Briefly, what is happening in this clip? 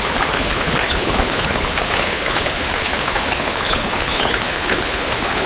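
Steady heavy rainfall.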